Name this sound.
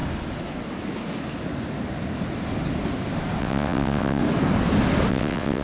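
ocean waves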